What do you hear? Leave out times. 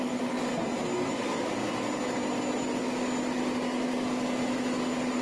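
Haas VF2TR five-axis CNC machining center running a cut with coolant spraying inside its enclosure: a steady hiss with a low hum and a faint high whine underneath.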